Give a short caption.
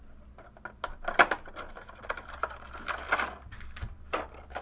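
Cellophane shrink wrap on a trading card box being slit with a box cutter and pulled off, plastic crinkling and tearing in irregular bursts, with a few knocks as the box and packs are handled on the table.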